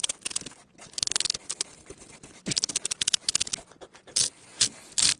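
Draw knife scraping thick red bark off a green ponderosa pine log in several crackly pulling strokes, with heavy breathing between them.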